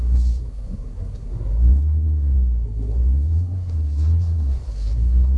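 Honda Ridgeline pickup's V6 engine and tyres rumbling as it drives along a bumpy dirt trail, heard from inside the cab, the deep rumble swelling and easing every second or two.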